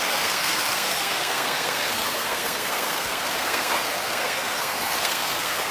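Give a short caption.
Steady, even rush of flowing water from a forest stream, with faint rustling of footsteps through undergrowth.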